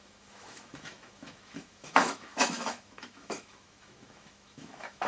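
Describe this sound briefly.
Irregular clatter of short knocks and scrapes from moulding flasks, tools and sand being handled around a metal wheelbarrow.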